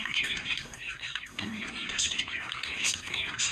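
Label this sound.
budgerigar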